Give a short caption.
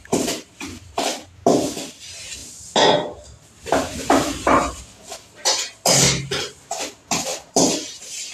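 Wooden cooking stick creaming margarine and sugar in a stainless steel bowl.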